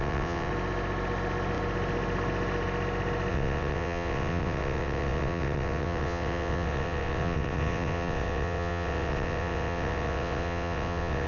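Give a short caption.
Diesel engine idling steadily.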